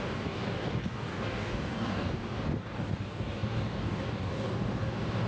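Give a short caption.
Red diesel passenger train running along a seaside track, a steady rumble of the train and its wheels on the rails with an engine hum underneath.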